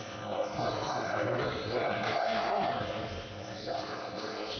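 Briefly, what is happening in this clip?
Basketball being dribbled and bounced on a hardwood gym floor during play, amid indistinct shouting and voices from players and onlookers, echoing in a large gym.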